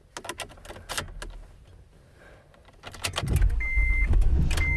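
Key clicking and jingling as it goes into a Honda Odyssey's ignition, then the engine starting about three and a half seconds in and running at a steady low idle, with two short beeps. The start shows that the immobilizer chip in the glued-up key fob is being read.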